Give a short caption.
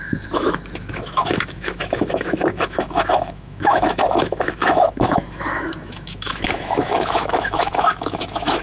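Fingertips rubbing dried masking fluid off a painted paper page, a dense irregular scratchy crackle.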